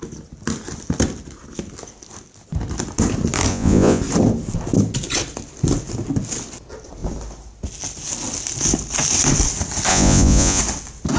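A cardboard shipping box being torn open by hand, then bubble wrap being pulled off the boxed keyboard. The noise is irregular tearing, rustling and crinkling with occasional knocks, starting about two seconds in.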